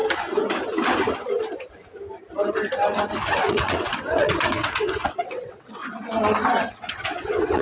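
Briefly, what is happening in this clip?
A loft full of domestic pigeons cooing, many low, repeated coos overlapping throughout, with scattered sharp flicks and claps of wings as birds fly up inside the mesh cage.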